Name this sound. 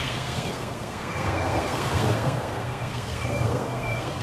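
ocean waves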